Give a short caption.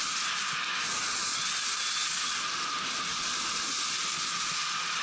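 Skis running and scraping over hard-packed snow at speed, mixed with wind rushing over the microphone as a loud, steady hiss.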